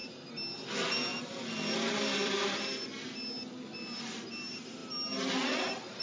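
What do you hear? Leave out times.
Quadcopter motors surging in bursts as it is flown and flipped high overhead: three swells.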